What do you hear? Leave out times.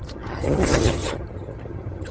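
Close-miked eating.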